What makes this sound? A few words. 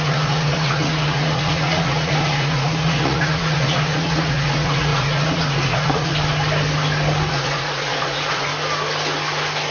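water pump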